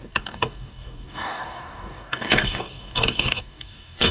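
Hard plastic Littlest Pet Shop figurines clicking and tapping as they are handled and set down on a wooden tabletop: scattered sharp clicks, with a quick run of louder clicks near the end.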